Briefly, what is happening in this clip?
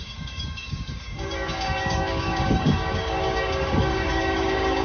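The air horn of a Norfolk Southern GE ES44AC diesel locomotive blows a series of long blasts, with a shorter one among them, as it approaches. Beneath the horn, the low rumble of the locomotive and its train grows steadily louder as it draws near and passes close by.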